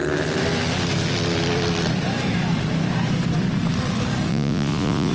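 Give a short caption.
Several 230cc dirt-bike engines racing, revving up and down with pitch rising and falling through throttle and gear changes.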